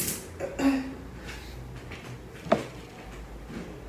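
A few brief handling noises at a kitchen stove, with one sharp click about two-thirds of the way through.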